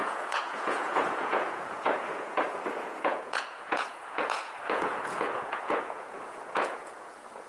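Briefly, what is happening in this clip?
Gunfire in an urban firefight: many irregular shots, some in quick runs, echoing between buildings.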